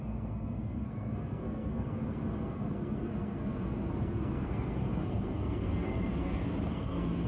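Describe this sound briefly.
Elizabeth line Class 345 electric train pulling into an underground platform behind glass screen doors: a steady low rumble that builds gently.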